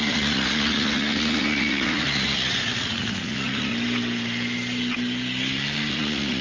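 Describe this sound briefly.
Polaris RZR side-by-side's engine running as it is driven.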